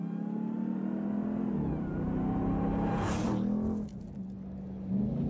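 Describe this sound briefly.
Ram 1500 TRX's supercharged V8 accelerating hard.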